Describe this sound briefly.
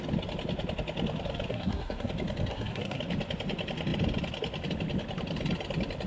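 Boat engine idling steadily, a continuous even running sound.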